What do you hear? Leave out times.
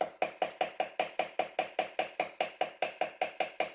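Small hammer tapping rapidly on the new flywheel key to seat it in the crankshaft keyway of a Yamaha Raptor 700 engine.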